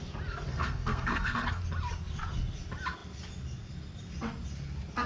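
Chickens clucking in short, scattered calls, over a steady low background hum.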